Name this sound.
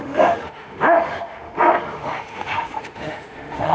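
dog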